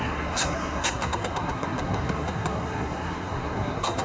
Mountain blvd. Oakland - squirrel
squirrel and his "stress call" and the dogs and Barney - The Rooster /// plus some airplanes always passing above our heads